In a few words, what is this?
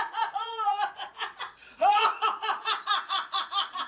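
laughter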